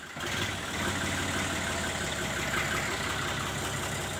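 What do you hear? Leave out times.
Fiat 480 tractor's original three-cylinder diesel engine idling steadily.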